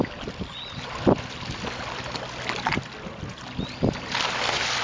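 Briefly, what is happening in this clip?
Water lapping and knocking against a boat's hull, with wind on the microphone.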